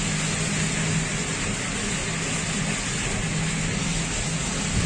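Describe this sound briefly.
A vehicle running steadily at low speed on a wet road: a continuous low hum with an even rushing noise over it.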